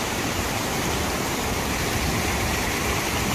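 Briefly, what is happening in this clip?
Steady rushing of a small mountain stream and its little waterfalls.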